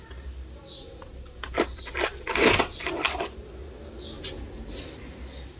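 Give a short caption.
Small rusty metal airgun parts and screws clinking and rattling into a paper filter cone as they are poured out with cleaning liquid, with light paper and plastic-cup handling.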